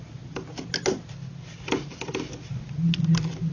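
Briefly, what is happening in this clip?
Irregular light clicks and ticks of a metal hook working rubber loom bands off the plastic pegs of a Rainbow Loom, lifting the finished piece off the loom.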